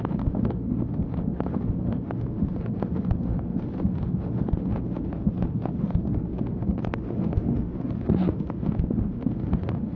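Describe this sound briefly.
Playback noise of an old Dictabelt telephone recording.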